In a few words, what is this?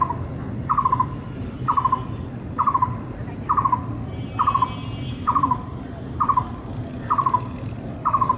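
animal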